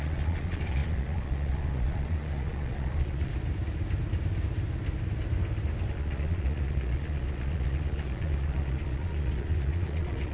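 Steady low rumble of street traffic with motorbikes and cars. A brief high squeak comes near the end.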